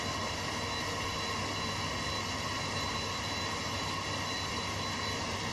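Steady hiss with a constant low hum, with no singing or instruments.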